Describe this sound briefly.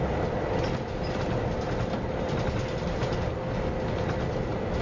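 Scania K94UB bus under way, heard from inside: its 9-litre six-cylinder Scania DC9 diesel and ZF five-speed automatic gearbox make a steady low drone.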